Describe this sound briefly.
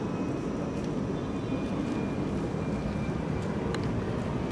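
Steady low mechanical rumble of city background noise, with a faint high steady hum over it and a few light clicks.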